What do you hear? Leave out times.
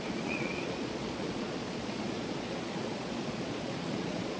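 Steady rushing outdoor noise.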